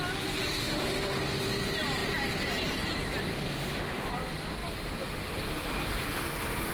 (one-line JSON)
{"title": "Lane, Sec., Heping E. Rd. - Walking in a alley", "date": "2015-06-28 18:08:00", "description": "Walking in a small alley, Traffic Sound, Hot weather, Air conditioning, sound", "latitude": "25.02", "longitude": "121.54", "altitude": "23", "timezone": "Asia/Taipei"}